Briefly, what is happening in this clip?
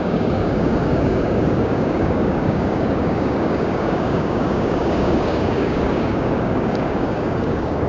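Surf washing in over the shallows of a sandy beach: a steady rush of breaking waves and foam.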